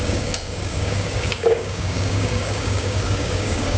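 Onion-tomato masala with ground spices sizzling in a pan as it is stirred, with a couple of light clicks of the spoon, over a steady low hum.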